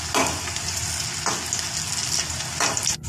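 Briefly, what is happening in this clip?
Wheat-flour pakodas deep-frying in hot oil in a kadai, a steady sizzle.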